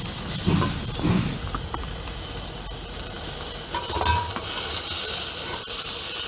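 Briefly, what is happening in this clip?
Meat juices sizzling in a hot tandoor, with sharp metal clanks from the skewer rack and skewers being handled.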